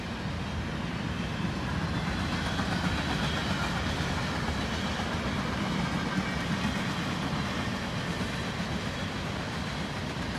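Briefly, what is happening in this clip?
A mixed freight train's cars (tank cars, hoppers and autoracks) rolling past on steel rails, a steady loud noise of wheels on the track.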